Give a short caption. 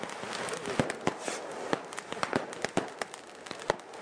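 Consumer fireworks going off.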